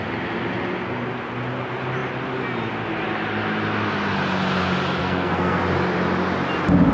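Town street traffic: a steady hum of engines and tyres, with a vehicle growing louder through the second half. About seven seconds in it gives way suddenly to louder, closer street noise.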